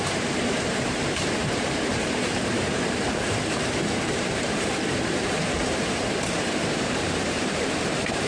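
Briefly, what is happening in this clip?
Steady rush of a flowing stream.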